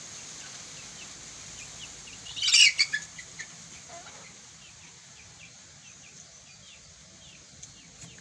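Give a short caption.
Birds chirping.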